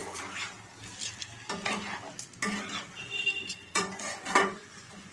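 Metal spatula stirring and scraping chicken pieces coated in yogurt and green masala around a nonstick pan, in about eight irregular strokes.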